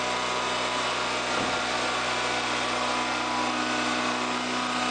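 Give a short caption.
Freshly rebuilt Honda EV6010 generator engine running steadily on its break-in run, held below the full 6,000-watt load.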